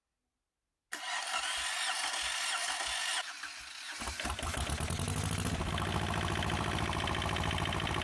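Volvo Penta 2002 two-cylinder marine diesel turned over on its starter motor from about half a second in, firing about three seconds later and picking up into a steady, clunky idle. It catches within a few cranks after the fuel system has been bled.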